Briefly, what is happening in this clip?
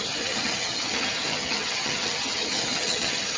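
Bosch paint sprayer running as paint is sprayed onto a wall.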